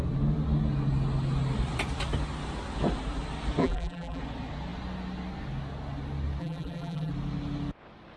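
Unimog truck engine running steadily with a low hum, a few sharp clicks over it in the first half; the sound cuts off abruptly about seven and a half seconds in.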